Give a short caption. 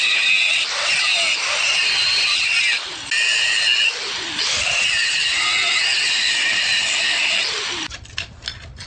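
Corded angle grinder cutting into the steel casing of an air-conditioner electric motor: a loud, steady whine whose pitch wavers as the disc bites, broken by a few short pauses.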